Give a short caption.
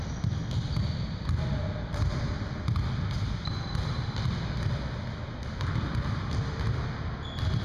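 Basketball game in a gym: the ball bouncing on the hardwood floor, short high sneaker squeaks, and players' voices calling out, all echoing in the large hall.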